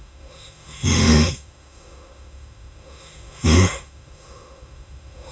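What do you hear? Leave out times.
A sleeping person snoring.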